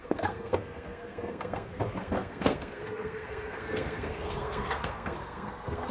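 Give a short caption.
Irregular metallic clanks and knocks from a livestock trailer and pen gates as calves are moved, over a steady mechanical hum.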